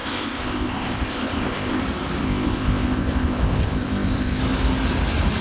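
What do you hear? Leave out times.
VL11M three-section electric locomotive hauling a freight train past at speed.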